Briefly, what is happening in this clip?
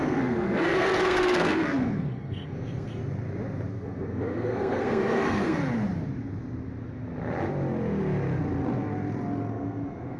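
A string of motorcycles riding past one after another, each engine note rising as it comes close and falling away as it passes.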